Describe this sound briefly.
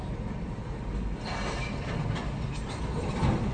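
Freight train cars rolling past with a steady low rumble while a diesel locomotive's chime horn sounds repeatedly.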